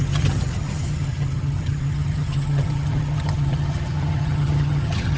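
A 2004 Audi Allroad's 2.7-litre twin-turbo V6 running at low revs as the car creeps forward: a steady, low engine drone with a few faint clicks near the end.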